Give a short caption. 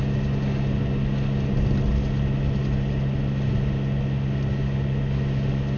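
Steady drone of a car's engine and tyres on a snow-covered road, heard from inside the cabin, with a low hum held at an even pitch.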